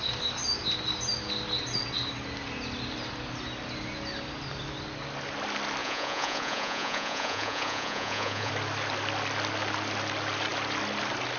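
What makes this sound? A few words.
birds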